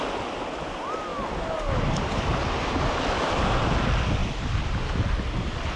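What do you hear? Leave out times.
Surf breaking and washing up the beach, swelling and ebbing.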